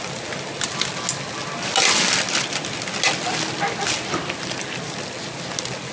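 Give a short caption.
Beef, egg and onion frying in a pan.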